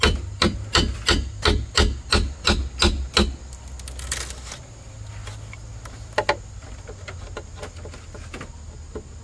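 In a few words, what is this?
knocking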